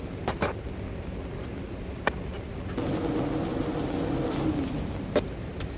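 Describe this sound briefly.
Sharp knocks and taps of hand-tool work on a wooden workpiece, with a wooden mallet striking a chisel, in irregular clusters over a steady low hum.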